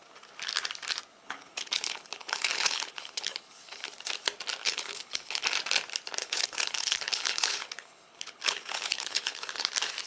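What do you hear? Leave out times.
Thin clear plastic bag crinkling and rustling in repeated bursts as a folding knife is worked out of it.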